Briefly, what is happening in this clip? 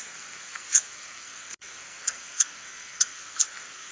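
Ussurian tube-nosed bat calls.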